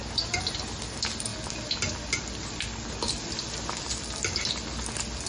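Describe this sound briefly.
Oil frying apple fritter batter in a wok.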